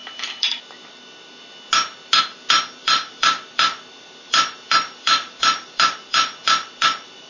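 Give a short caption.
Hand hammer striking red-hot railroad-spike steel held in tongs on an anvil.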